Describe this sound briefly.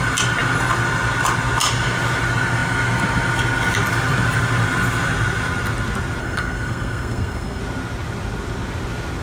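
Steady low hum of a car engine idling.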